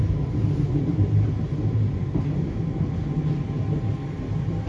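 Merseyrail Class 508 electric multiple unit heard from inside the carriage while running: a steady low rumble from the wheels and running gear, with a faint high steady whine over it and a single sharp click near the end.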